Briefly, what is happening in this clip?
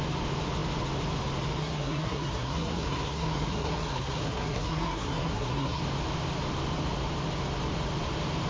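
Helicopter in flight, its engine and rotor making a loud, steady drone with a strong low hum that does not change.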